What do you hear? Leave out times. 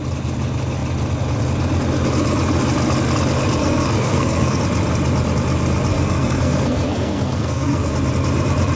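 Supercharged drag-car engine idling loudly.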